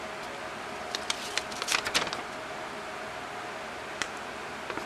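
Paper crackling and rustling as a folded instruction manual is handled and opened: a run of quick crackles from about one to two and a half seconds in, then a few single light ticks, over a faint steady hum.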